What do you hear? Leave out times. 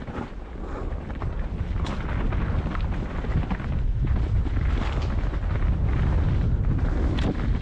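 Mountain bike descending a dirt forest trail, heard from an action camera on the rider: wind buffets the microphone with a steady low rumble, and the tyres run over dirt and leaf litter. Frequent short clicks and knocks come from the bike rattling over bumps.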